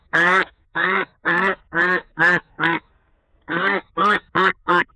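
Loud mallard-style quacking in two descending runs, each opening with long quacks that grow shorter and quicker, with a short pause about three seconds in: the pattern of a hen mallard's hail call.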